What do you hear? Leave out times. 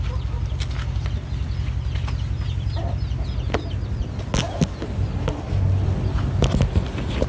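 Chickens clucking and peeping faintly over a steady low hum.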